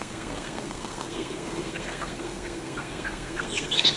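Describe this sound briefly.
Birds chirping in a marsh.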